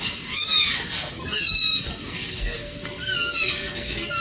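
A kitten mewing: three short, high-pitched mews, each falling in pitch.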